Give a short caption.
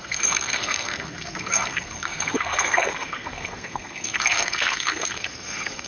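River water sloshing and trickling as a person wades through it, dragging a chained chicken bait with a large fish on it.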